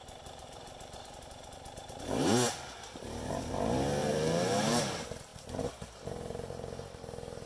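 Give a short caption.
Two-stroke enduro dirt bike engine revving in repeated short bursts, the revs rising and falling irregularly as it is worked up a steep rocky climb. The loudest, longest run of revving comes near the three-quarter mark.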